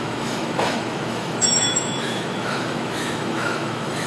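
A short high chime, like a workout interval timer signalling a change of exercise, rings about one and a half seconds in and fades within about half a second. Earlier, one thud of feet landing on a tiled floor stands out over a steady background hiss.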